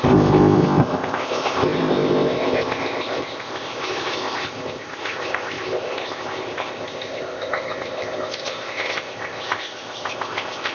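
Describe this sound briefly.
Meat grinder running and grinding soft cookies into crumbs.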